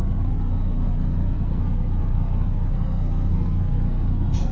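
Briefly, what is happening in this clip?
Peterbilt semi truck's diesel engine running steadily with road noise, heard inside the cab while driving.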